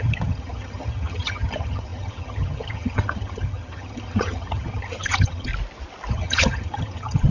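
Choppy lake water lapping and slapping against the hull of a small boat: irregular low thumps, with a few sharper splashes about one and a half, five and a half and six and a half seconds in.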